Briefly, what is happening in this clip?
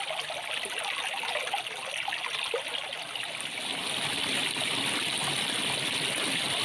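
Stream water rippling and splashing over rocks.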